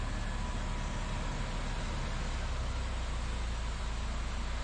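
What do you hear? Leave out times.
John Deere wheel loader with a front-mounted snowblower attachment working a snowbank: a steady heavy diesel engine drone under the blower's loud continuous rush as it throws snow.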